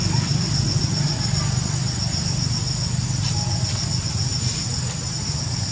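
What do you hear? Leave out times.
A steady chorus of insects chirring, a high, rapidly pulsing trill that keeps on throughout.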